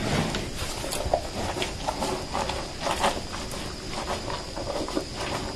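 Warthog grazing in grass: irregular soft rustling and snuffling. A steady high insect trill sits behind it.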